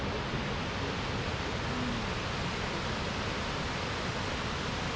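Fukuroda Falls, a large four-tiered waterfall, pouring with a steady, even rush of water.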